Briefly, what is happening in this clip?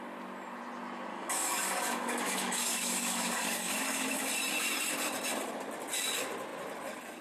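WEG Regio-Shuttle diesel railcar passing close by. Its engine is heard coming near.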